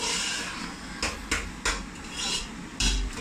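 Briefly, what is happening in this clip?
A spoon stirring thick egusi soup in a cooking pot, scraping and knocking against the pot's sides and bottom in irregular clicks.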